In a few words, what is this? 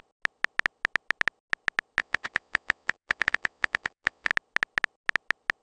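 keyboard click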